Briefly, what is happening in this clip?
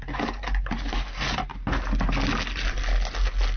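Blind-box packaging being torn open and crinkled by hand: an irregular run of crackling and tearing with small clicks.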